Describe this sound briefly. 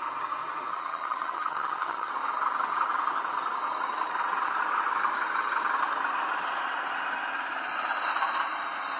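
Diesel engine sound from the SWD sound decoders in a pair of Bachmann OO gauge Class 20/3 model locomotives, played through small megabass speakers, running steadily with model wheels rolling on the track.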